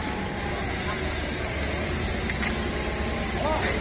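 Forklift engine running steadily with a low rumble, with a few brief voices heard near the end.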